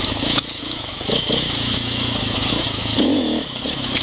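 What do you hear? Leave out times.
Off-road motorcycle engine running under load, its pitch rising and falling as the throttle is worked, with scattered knocks and rattles as the bike goes over rough ground.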